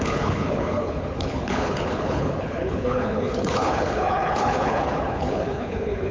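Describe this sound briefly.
Badminton rally.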